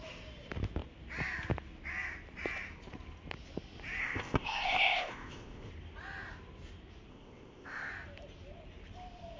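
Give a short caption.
Crows cawing again and again, short harsh calls at irregular intervals.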